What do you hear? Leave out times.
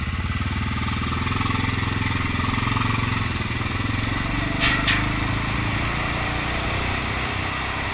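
Honda XR650L single-cylinder motorcycle riding across a steel-grate bridge deck, its engine running steadily.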